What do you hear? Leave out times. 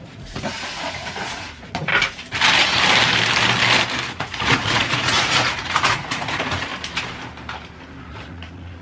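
Self-adhesive foil being peeled and pressed onto a countertop: crackling, rustling plastic film with small clicks, in two long stretches with a quieter spell between.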